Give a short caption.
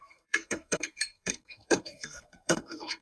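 Metal forks tapping and clinking against ceramic plates and peeled boiled eggs.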